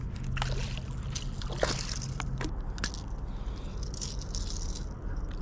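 A hooked smallmouth bass splashing and sloshing at the water's surface as it is reeled in and lifted out, with a few sharp clicks, over a steady low hum.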